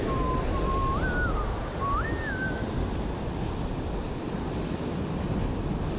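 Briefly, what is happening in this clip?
Wind buffeting the microphone over ocean surf washing against lava rocks.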